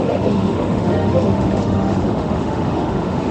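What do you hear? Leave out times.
Steady road noise inside a car cruising at highway speed: tyre roar and engine hum heard through the cabin, holding level throughout.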